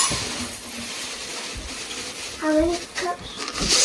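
Mostly quiet room tone: a single soft click at the start and a faint hiss fading over the first second, then two brief voice sounds about three seconds in.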